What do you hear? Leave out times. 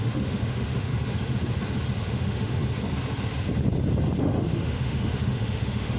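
Passenger train coaches running at speed: a loud, steady rumble of wheels on the track with a rushing noise over it.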